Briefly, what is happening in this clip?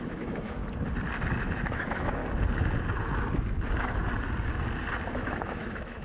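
Electric mountain bike rolling fast down a dirt and gravel trail: wind buffeting the microphone over steady tyre noise on the loose surface, with frequent small clicks and rattles from the bike over bumps.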